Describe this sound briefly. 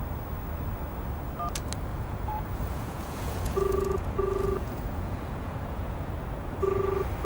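Mobile phone keypad beeps, four short tones as a number is dialed.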